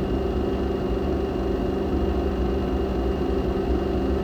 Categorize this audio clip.
Sound effects > Objects / House appliances